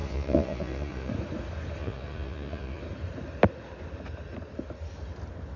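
Freight train's tank cars and covered hopper rolling past, a steady low rumble of wheels on rail, with one sharp click about three and a half seconds in.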